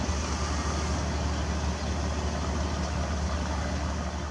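A steady low rumble like an idling engine, with an even hiss over it.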